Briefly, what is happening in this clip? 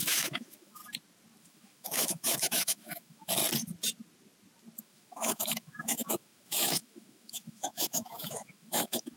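Pencil scratching on lined notebook paper in short, irregular strokes with brief pauses between them, as a sketch is drawn.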